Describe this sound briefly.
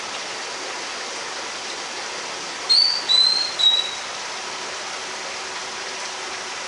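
Steady outdoor hiss of rushing noise.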